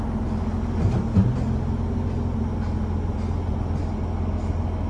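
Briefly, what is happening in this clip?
Heavy diesel engine of a Mack concrete pump truck running steadily while it drives the Schwing boom pump.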